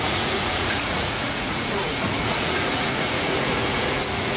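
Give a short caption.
Industrial sewing machines running on a garment factory floor: a loud, steady hiss.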